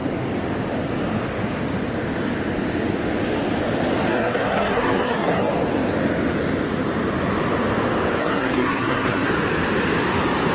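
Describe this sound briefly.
AV-8B Harrier II's Rolls-Royce Pegasus turbofan running at hover power.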